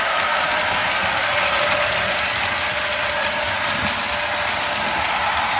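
Märklin H0 model S 3/6 steam locomotive running with its passenger coaches: a steady mechanical whir and rattle of the small motor and metal wheels on the track.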